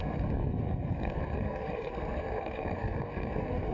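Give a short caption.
Wind rushing over the microphone of an action camera mounted on a road bicycle while riding, with tyre and road noise: a loud, steady rumble.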